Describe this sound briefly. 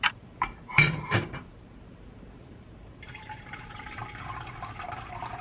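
A red-speckled enamel saucepan set down on a gas hob's metal grate with a few sharp clanks.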